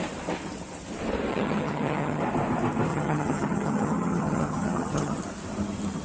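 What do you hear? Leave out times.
Thunder from a nearby lightning strike.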